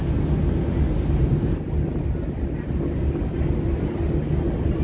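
Boat's engine running steadily while underway, a low even drone heard on board.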